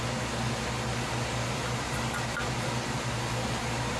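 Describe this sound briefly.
Steady low machine hum.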